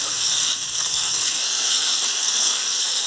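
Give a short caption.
Flour-coated chicken tenders deep-frying in hot oil in a pan: a steady, faint sizzle and crackle of the oil bubbling around the battered pieces.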